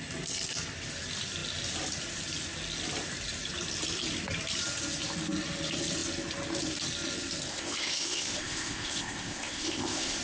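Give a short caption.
Kitchen tap running into a sink while a clear plastic microwave food cover is rinsed under it, the water splashing off the lid with small knocks of plastic against the sink.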